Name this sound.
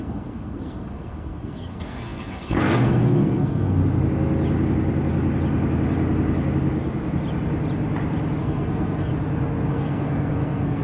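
car engine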